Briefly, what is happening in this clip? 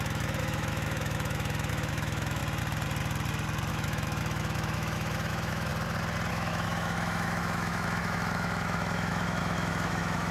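Yanmar single-cylinder diesel engine of a two-wheel hand tractor running steadily while the tractor works through deep paddy mud.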